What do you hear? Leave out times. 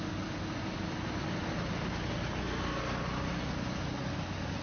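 Dump truck engine running as the truck moves slowly past on a dirt road.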